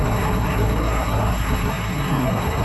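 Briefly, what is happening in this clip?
A semi tractor's diesel engine heard from inside the cab, running with a steady low rumble as the truck rolls slowly.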